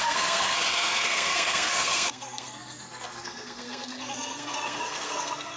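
Electric motor and gearbox of an RGT Intruder RC crawler truck whining as it drives, the pitch wavering with the throttle. For the first two seconds a loud even hiss lies over it, then cuts off suddenly.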